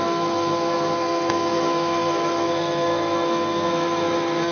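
Benchtop mini milling machine's spindle motor running steadily at speed with a drill bit in the chuck, not yet cutting: an even whine of several steady tones.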